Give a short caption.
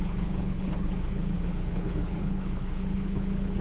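Off-road 4x4 engines running at crawling speed on a rocky dirt trail, a steady low drone with the throttle rising and falling.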